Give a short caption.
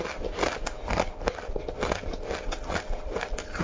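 Steady, rapid crunching and chewing of powdery frozen ice dusted with matcha powder, picked up close to the mouth.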